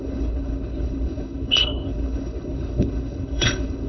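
A spoon clinking twice against glass, the second clink louder, each leaving a short ring, as whipped coffee cream is spooned from a glass bowl onto a glass of milk.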